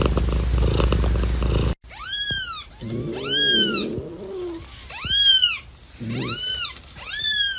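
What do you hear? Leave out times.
British shorthair mother cat purring steadily.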